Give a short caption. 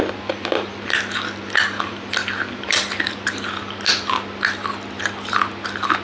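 Close-up chewing of crunchy baked clay pieces.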